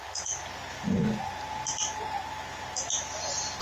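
Computer mouse clicking: quick double clicks about three times, each pair a fraction of a second apart, with a louder cluster of clicks at the end.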